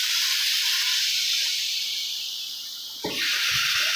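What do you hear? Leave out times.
Compressed air hissing from a pneumatic PVC pipe coupler-forming machine as it works the pipe end into a socket.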